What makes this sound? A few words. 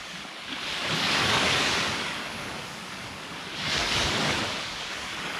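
ocean waves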